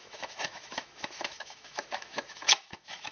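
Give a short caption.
Paperboard retail box being opened and its packaging slid out by hand: scattered scrapes, rustles and taps.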